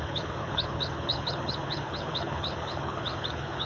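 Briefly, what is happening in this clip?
Baby chicks peeping: many short, high cheeps that each drop in pitch, coming in irregular runs over a steady background hiss.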